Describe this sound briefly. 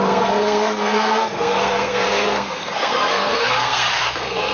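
VW Beetle air-cooled engines revving hard while driving through mud.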